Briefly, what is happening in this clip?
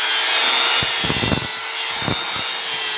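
Electric edge-profiling machine with an abrasive wheel grinding along the edge of a granite tile: a steady gritty hiss over the motor's whine, which wavers in pitch as the load changes, with scattered knocks.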